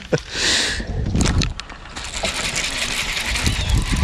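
Baitcasting fishing reel: a few clicks as it is handled, a short hiss about half a second in, then a steady whirring from about a second in as the reel is cranked, over a low wind rumble on the microphone.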